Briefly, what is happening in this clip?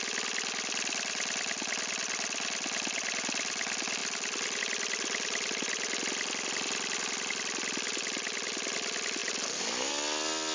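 OS FS-91 Surpass four-stroke glow engine driving a 14x6 Master Airscrew propeller.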